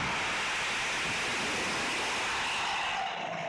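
Jet engine on a golf cart running at full thrust: a loud, steady, hissing roar that dips briefly about three and a half seconds in, then surges again.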